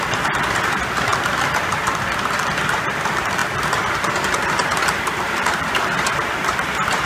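H0-scale model freight train of open hopper wagons rolling along the track: a faint, steady hiss of small metal wheels on the rails with rapid, irregular light clicking as the wheels pass over the track.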